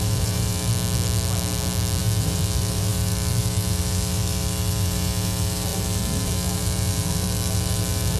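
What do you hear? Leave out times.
Loud, steady electrical mains hum and buzz, a dense stack of evenly spaced overtones. Faint voices lie buried beneath it.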